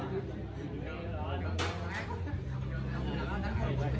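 Indistinct chatter of several people over a steady low hum, with two sharp clicks about two seconds in.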